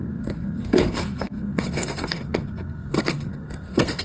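Kitchen knife slicing red chillies on a plastic cutting board: an irregular series of short, sharp taps as the blade meets the board, the loudest about half a second in.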